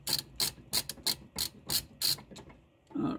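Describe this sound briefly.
Hand ratcheting wrench clicking steadily as it spins a nut off the old sway bar end link.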